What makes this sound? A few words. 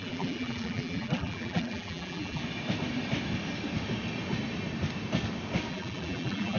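train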